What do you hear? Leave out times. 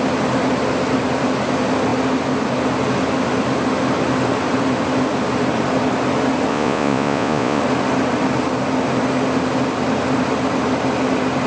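Stationary locomotive with its machinery running, heard from beneath the underframe: a loud, steady hum under an even hiss.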